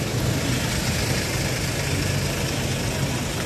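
Steady low hum of an engine idling, over even outdoor background noise.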